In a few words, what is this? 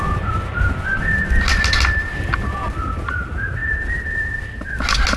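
airsoft gun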